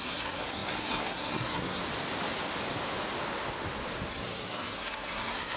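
Black Sea surf breaking along the shore: a steady, unbroken wash of waves, with wind rumbling on the microphone.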